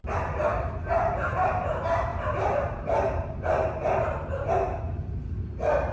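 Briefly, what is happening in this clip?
Shelter dogs barking over and over, in quick, overlapping barks with only brief gaps.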